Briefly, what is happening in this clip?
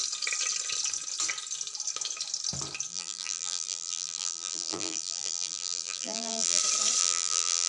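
Whole spices frying in oil in an aluminium pressure cooker, with a few knocks of a spoon against the pot.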